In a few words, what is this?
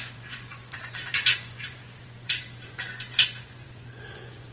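washers and bolts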